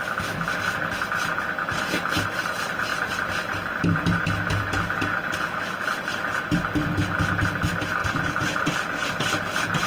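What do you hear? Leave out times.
Cloth rubbing over a stripped pine door freshly coated with Briwax, buffing the wax.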